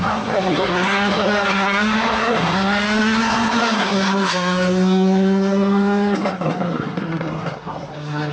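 Rally car accelerating hard past, its engine note climbing through several quick upshifts, loudest about four to six seconds in, then dropping sharply as the driver lifts off the throttle.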